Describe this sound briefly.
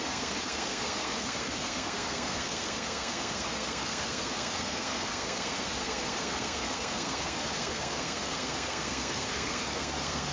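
A shallow rocky forest stream running over stones: a steady, even rush of water.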